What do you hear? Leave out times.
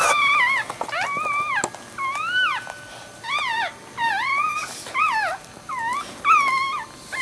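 Newborn Maltese puppies crying.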